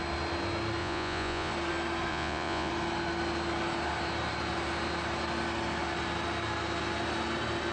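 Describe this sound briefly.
Diesel engines of several farm tractors running steadily as they drive over a silage clamp to compact the chopped grass.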